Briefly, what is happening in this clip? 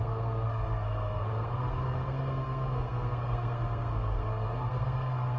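Gas chainsaw running at high revs as it cuts through a large log.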